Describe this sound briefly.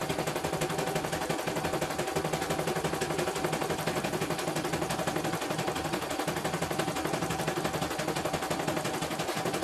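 CNY E900 portable embroidery machine stitching a design at high speed: a fast, even clatter of needle strokes that runs without a break.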